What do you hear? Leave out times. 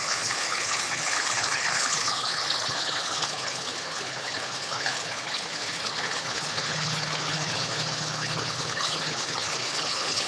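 Turkey masala gravy boiling hard in a stainless steel kadai, a steady dense bubbling and sputtering as the water cooks off toward the stage where the oil separates.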